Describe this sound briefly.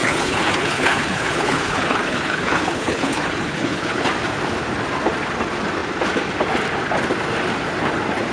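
Heritage passenger coaches rolling past close by, their wheels clicking over the rail joints amid a steady rumble of running gear.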